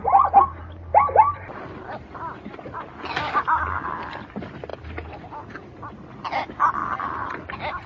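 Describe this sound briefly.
Zebra braying.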